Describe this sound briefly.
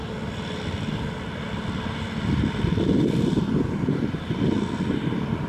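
Kubota M6040 tractor's four-cylinder diesel engine running steadily under load, hauling a loaded rice trailer through mud.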